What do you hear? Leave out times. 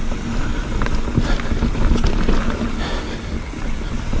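A mountain bike ridden over rough trail: tyres rolling on dirt and rock, and the bike rattling with many small knocks, over a steady low rumble of wind on the microphone.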